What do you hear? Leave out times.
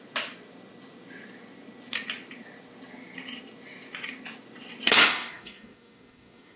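Sharp plastic clicks and knocks from a dish soap bottle being handled.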